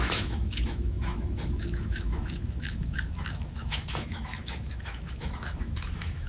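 A dog chewing and crunching on food: a faint, steady run of small crunches and clicks, with a few light ringing clinks between about one and a half and three seconds in.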